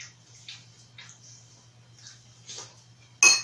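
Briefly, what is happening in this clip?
Metal spoon and chopsticks clinking and tapping against ceramic bowls and plates: a scatter of small, sharp clinks.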